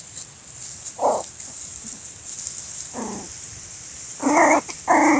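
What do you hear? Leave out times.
Jack Russell puppies yipping as they wrestle in play.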